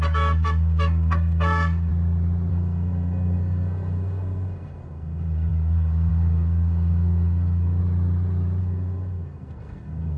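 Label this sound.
truck engine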